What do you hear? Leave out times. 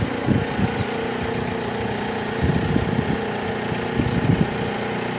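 An engine idling steadily, with irregular low rumbles buffeting the microphone at intervals.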